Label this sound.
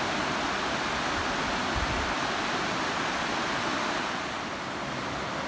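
river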